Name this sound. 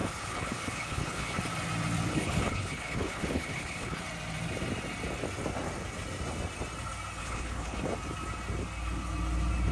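car engine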